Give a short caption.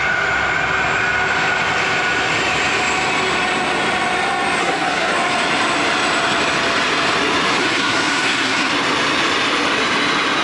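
Grain hopper wagons of a freight train rushing past at speed.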